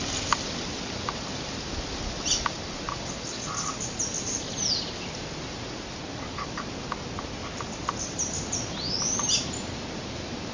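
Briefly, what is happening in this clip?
Birds calling.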